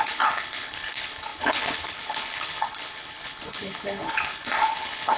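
Wooden spoon stirring peanuts and cashews being fried in a little oil in a nonstick kadhai. Irregular clicks and scrapes of the spoon and nuts against the pan sound over a light sizzle.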